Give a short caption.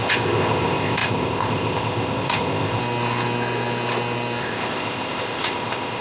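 A handful of faint, irregular light clicks and taps as small metal parts and screws are handled while an aluminium standoff is bolted to a bracket, over a steady electrical hum.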